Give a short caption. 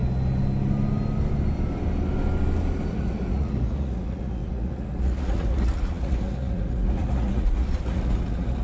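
MAN Lion's City A20 NL city bus under way, heard from inside the passenger cabin: the engine's low drone swells and eases as it pulls and changes gear, while a thin drivetrain whine rises and falls in pitch.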